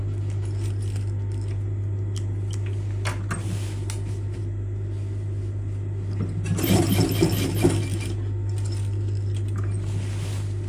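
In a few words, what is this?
sewing machine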